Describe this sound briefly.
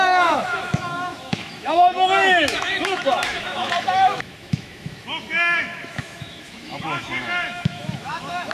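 Footballers shouting calls to each other across an open grass pitch.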